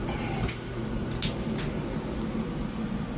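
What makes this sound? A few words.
washing machine pump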